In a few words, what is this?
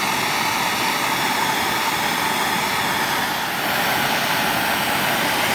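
gas torch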